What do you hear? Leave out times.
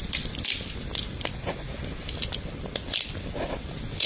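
Freshly lit fire of dry straw, twigs and split logs crackling as it catches, with a handful of sharp snaps and pops at irregular intervals.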